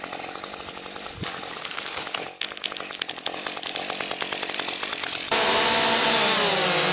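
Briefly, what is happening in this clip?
Two-stroke chainsaws of about 50 cc running in a string of short clips. The engine pitch rises and falls as they rev and cut through wood, with a steadier stretch of running in between.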